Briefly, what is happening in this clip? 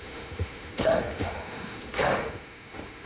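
Chef's knife cutting onion on a wooden chopping board: a few faint, irregularly spaced knocks of the blade through the onion onto the board.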